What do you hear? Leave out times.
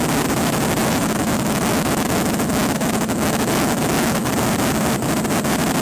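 Motorcycle engines running steadily at low speed in a slow convoy, very loud, with wind noise on the microphone.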